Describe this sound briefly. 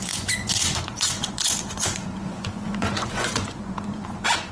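Kitchen scissors snipping through the fins of a whole hilsa fish: a run of short, sharp, irregular snips and crunches.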